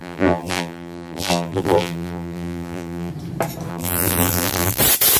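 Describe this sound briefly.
A few clinks and knocks as a metal hand plane and a piece of wood are handled on a workbench.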